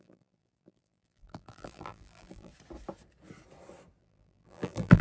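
Handling noise from reassembling an angle grinder's plastic housing: faint rustling and small clicks that start about a second in, then a few louder knocks near the end.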